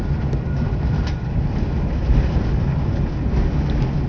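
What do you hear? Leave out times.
Passenger train running along the track, heard from inside the carriage: a steady low rumble of wheels on rails, with faint scattered clicks and rattles.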